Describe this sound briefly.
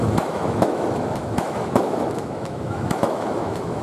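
Fireworks going off: a rapid, continuous string of sharp bangs and crackling from aerial shells and firecrackers bursting overhead.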